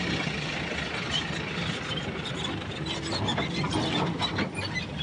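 Diesel engines of a Kobelco SK200 excavator at work and a dump truck driving past close by, running steadily, with a run of clanks and rattles from about three seconds in.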